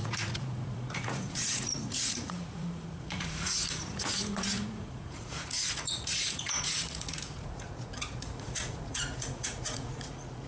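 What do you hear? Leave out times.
Socket ratchet on an extension clicking in quick runs as spark plugs are turned in the cylinder head, with squeaks among the clicks.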